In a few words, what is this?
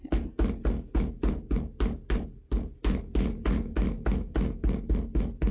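ink pad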